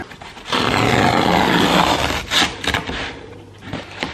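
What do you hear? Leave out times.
A cardboard box's tear strip being ripped open.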